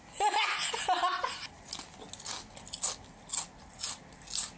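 Crisp crunching and chewing of thin black ghost pepper potato chips, about two or three crunches a second, after a brief giggle in the first second.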